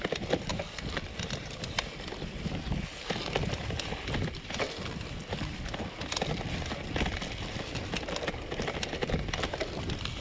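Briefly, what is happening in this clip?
Polygon Bend R2 gravel bike ridden over a bumpy grass singletrack: a steady rough rumble of the tyres on the ground, with frequent knocks and rattles as the bike jolts over the bumps.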